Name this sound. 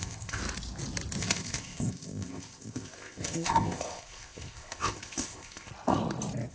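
dog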